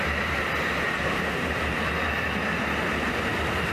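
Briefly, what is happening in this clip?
NJ Transit commuter train of bilevel coaches passing close at speed.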